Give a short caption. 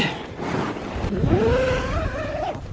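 Nylon tent fabric rustling and being handled as someone climbs out of a small tent.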